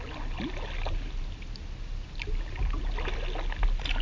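Kayak paddle strokes: light splashes and water trickling off the paddle blades in irregular little spurts, over a low steady rumble.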